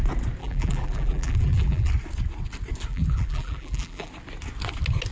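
A horse walking on sand arena footing: soft, irregular hoof thuds, with two sharp clicks near the end.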